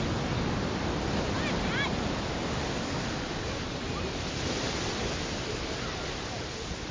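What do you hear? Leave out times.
Surf washing onto a beach.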